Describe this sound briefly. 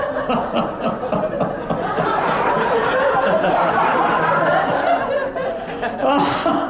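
Audience laughing steadily after a punchline, many voices together, with a few scattered claps.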